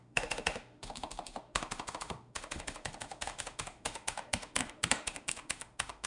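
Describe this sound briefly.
Performax Xargon mechanical keyboard with Otemu Blue switches being typed on quickly: a dense run of sharp, clicky keystrokes with a few brief pauses.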